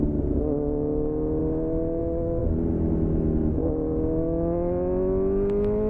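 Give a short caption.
Kawasaki Z900's inline-four with an Arrow full-system exhaust under way, rising in pitch under throttle and dropping back again a dozen or so times as the rider accelerates and shifts or rolls off.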